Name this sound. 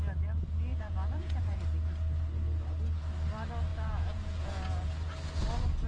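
chairlift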